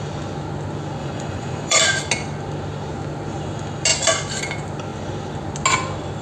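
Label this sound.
spoon and pot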